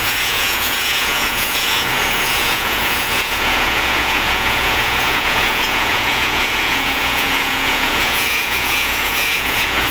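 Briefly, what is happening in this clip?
Wood lathe turning a wooden rolling pin, with a hand-held chisel cutting into the spinning wood: a steady scraping over a low, even hum.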